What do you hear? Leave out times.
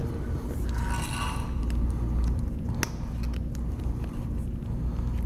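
Handling noise of clips being fitted onto hoses and a pump power cable: a few sharp separate clicks.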